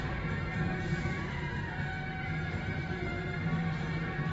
Sec., Hankou St., Wanhua Dist., Taipei City - Traditional temple festivals
Firework, Traditional temple festivals, Binaural recordings, Sony PCM D50 + Soundman OKM II, ( Sound and Taiwan - Taiwan SoundMap project / SoundMap20121115-2 )